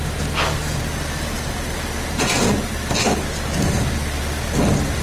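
Wooden spoon stirring and scraping couscous grains in a metal colander: four short rustling scrapes, the loudest two around the middle, over a steady low hum.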